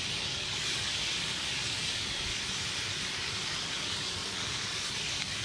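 Butter sizzling steadily in a frying pan over low heat, with green chilies, lemon slices and ginger frying in it.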